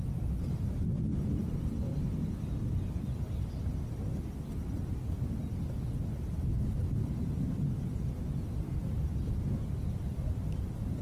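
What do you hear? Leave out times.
Outdoor ambience: a low, uneven rumble.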